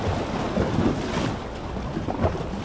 Muelle, Veracruz - Waves crashing on the rocks in Veracruz
Waves crashing on some concrete rocks at the entrance of the port of Veracruz (Mexico). Microphones very close from the water.